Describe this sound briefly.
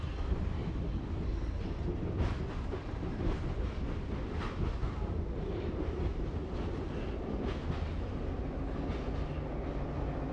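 Budapest Metro line 2 train running, heard from inside the carriage.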